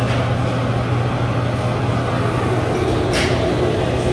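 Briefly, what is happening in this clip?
Greenheck ceiling exhaust fan running quietly: a steady low hum with an even rush of air and no rattle or squeal.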